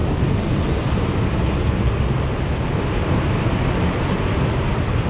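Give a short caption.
Heavy rain and high wind of a severe thunderstorm: a steady rushing noise with a deep rumble underneath.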